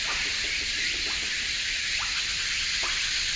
竹25鄉道, Qionglin Township - Evening mountain
sound of birds, Insects sound, Evening mountain, Binaural recordings, Sony PCM D100+ Soundman OKM II
15 September 2017